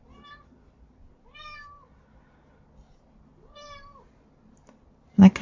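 A house cat meowing faintly three times, each meow a short call that rises and falls in pitch, spaced about a second and two seconds apart.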